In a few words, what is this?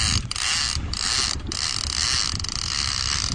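fishing reel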